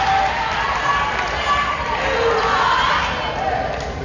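Players and spectators calling out and chattering in an echoing school gym between volleyball rallies. The voices overlap and no words stand out.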